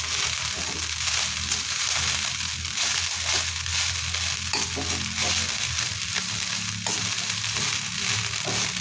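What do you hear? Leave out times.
Fried rice sizzling in a metal wok over a gas flame while a metal spoon stirs and tosses it, with frequent scrapes and clinks of the spoon against the pan over a steady frying hiss.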